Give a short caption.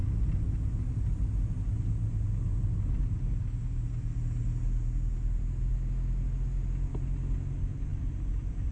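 ND Mazda Roadster (MX-5) driving, with its engine and road noise making a steady low rumble, picked up by a camera mounted on the car.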